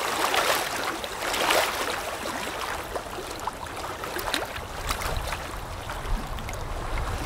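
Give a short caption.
Aquarium water gurgling and trickling as a steady hiss with irregular swells.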